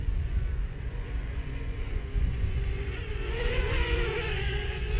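Parrot quadcopter drone's propeller whine, rising and wavering in pitch from about two and a half seconds in, over a low wind rumble on the microphone.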